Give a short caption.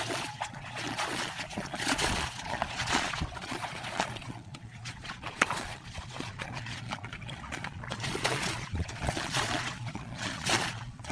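Muddy water sloshing and splashing as plastic buckets are scooped into a shallow pool and emptied over a low earth dam, again and again in an uneven rhythm: the pool is being bailed out by hand to drain it.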